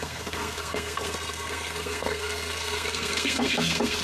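Water running in a 1920s Royal Doulton cast iron bell-siphon cistern: a steady hiss with a faint even tone, then a few light metal clanks from the cast iron lever and chain being handled, a little after three seconds in.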